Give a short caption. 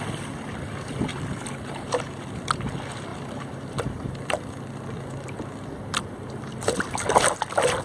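Shallow water lapping and splashing right at a camera sitting at the surface.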